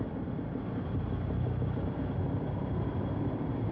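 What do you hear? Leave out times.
Motor vehicle engine running over road noise, its pitch rising and falling several times as it speeds up and slows.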